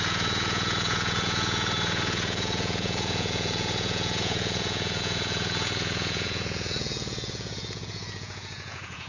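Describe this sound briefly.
Small engine of a BCS reaper binder running steadily while the machine cuts wheat.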